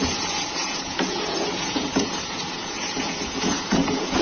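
Thick Bengali rohu fish curry with potatoes simmering in a wok: a steady sizzle with a faint small pop about once a second as the gravy bubbles.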